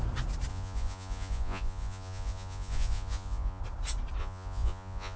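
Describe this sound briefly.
Irregular light clicks and scraping of a hand tool turning and working out small bolts on a motorcycle's plastic body panels, over a steady low rumble.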